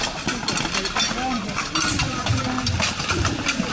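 Staged medieval melee: a rapid, irregular clatter of wooden polearm shafts and steel plate armour knocking together as armoured men push into each other, with men shouting.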